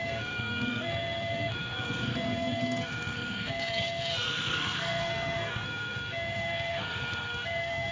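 Railway level-crossing warning alarm sounding a steady two-tone signal that switches between a high and a low tone about every two-thirds of a second. Motorcycle engines idle underneath, and a scooter passes close about three and a half seconds in.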